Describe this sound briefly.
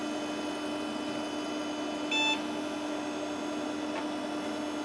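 Desktop PC running during its BIOS power-on self-test, a steady electrical and fan hum.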